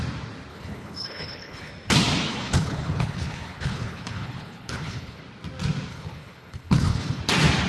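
Volleyballs being struck by players' hands and landing on a wooden gym floor: a string of sharp slaps and thuds at uneven intervals, echoing in a large hall.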